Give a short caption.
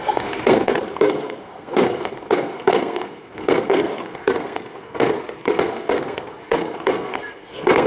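Fireworks display.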